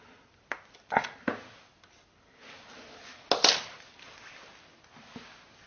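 Pliers working electrical wires at a switch box: a few sharp clicks and snaps, the loudest a little past halfway, with rustling of wire and hands between them.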